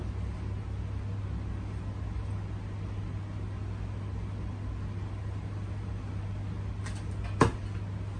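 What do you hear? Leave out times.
A steady low machine hum, with a few brief sharp knocks scattered through it.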